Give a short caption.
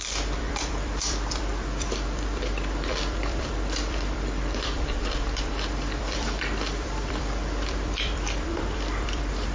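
Close-up crunchy biting and chewing of crisp unripe green fruit: a scatter of sharp crunches, a few much louder than the rest, with softer chewing between them.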